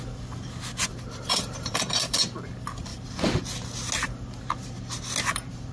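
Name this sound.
cloth wiping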